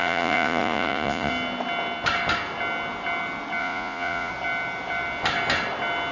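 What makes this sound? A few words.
crossing bell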